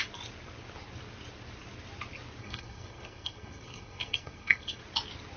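Close-up mouth sounds of a person eating grilled skewered barbecue: soft chewing with sharp wet clicks and lip smacks. The loudest click comes about a quarter of half a second in, with a few more near the end, over a low steady hum.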